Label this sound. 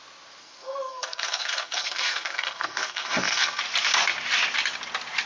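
dog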